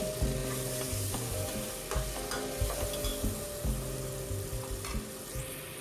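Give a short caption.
Diced tomatoes sizzling in hot oil in a metal pot while being stirred, with a few sudden louder bumps along the way.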